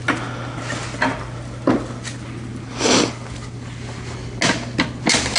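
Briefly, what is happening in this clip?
Buckets of cast lead ingots being handled: a dozen or so separate knocks and clinks as the ingots shift against each other and the plastic buckets and wire handles bump while being lifted off and set onto a scale.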